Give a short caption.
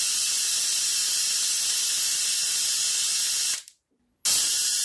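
Homemade spark-gap Tesla coil running, its spark gap firing as it charges and discharges, giving a loud, steady hiss-like buzz that starts suddenly.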